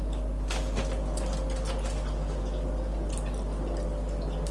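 Soft eating sounds: a fork picking at a piece of watermelon, light chewing and a few faint clicks, over a steady low hum.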